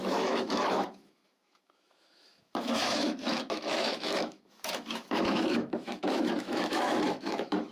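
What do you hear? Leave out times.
A broom sweeping dirt along a ribbed pickup truck bed, its bristles scraping in quick repeated strokes.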